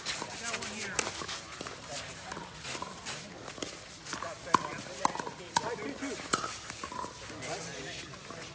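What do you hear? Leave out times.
Pickleball paddles hitting a hard plastic ball in a rally.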